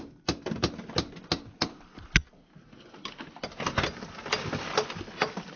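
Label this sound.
hammer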